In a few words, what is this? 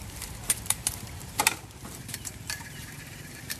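vehicle engine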